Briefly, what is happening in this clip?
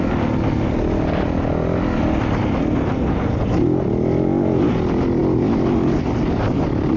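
2020 Yamaha YZ450F dirt bike's single-cylinder four-stroke engine running under load while riding, its pitch rising and falling again and again with the throttle.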